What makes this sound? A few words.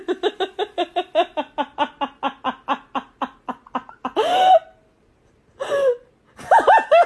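laughter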